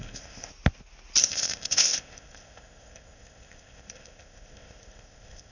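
Plastic sheeting draped over a car seat crinkling in two quick rustles about a second in, just after a single sharp click.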